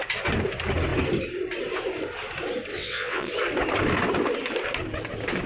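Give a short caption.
Domestic pigeons cooing steadily in a loft, with several short rustles and knocks along the way.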